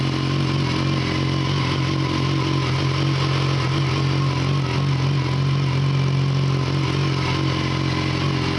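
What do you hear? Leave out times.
Stock BMW S 1000 XR's inline-four engine idling steadily through its standard exhaust.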